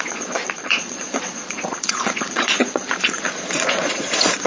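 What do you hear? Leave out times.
Close-up eating sounds from a meal eaten by hand: fingers squishing and mixing rice on a steel plate, and wet chewing and biting in irregular clusters of small clicks.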